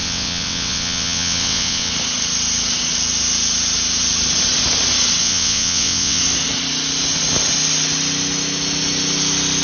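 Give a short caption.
IBIX Trilogy 28 low-pressure abrasive blaster spraying 120-mesh garnet on compressed air at 2.0 bar against brickwork.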